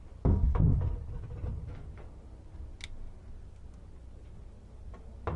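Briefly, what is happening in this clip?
Knocks and clatters of hands and tools handling the sheet-metal cabinet of an air handler.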